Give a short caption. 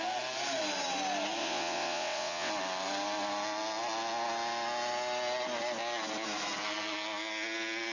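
Several small 50 cc two-stroke moped and mini-motocross engines revving together, their pitches rising and falling as the bikes accelerate along the track.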